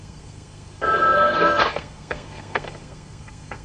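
Desk telephone bell ringing in one short burst about a second in, followed by a few light clicks and knocks as the handset is picked up to answer.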